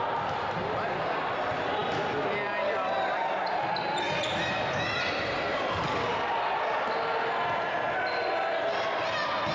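Volleyball being struck during a rally, with the constant chatter and calls of players and spectators echoing in a large gymnasium hall.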